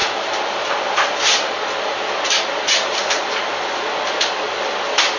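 Sheet of peel-and-stick wallpaper rustling and crackling in short irregular bursts as it is handled at the counter, over a steady hiss.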